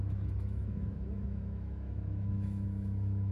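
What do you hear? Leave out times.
An engine or motor running steadily with a low hum, with short scraping strokes of a steel trowel spreading wet concrete over a wooden mould.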